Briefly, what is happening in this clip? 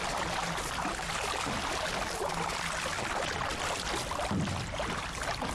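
Water rushing and splashing along the bow of a stand-up paddleboard as it moves under paddle strokes, swelling unevenly. There are three short low thumps.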